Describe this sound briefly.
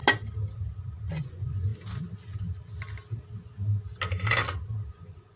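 A few sharp metal clinks of a utensil against a pot of sambar.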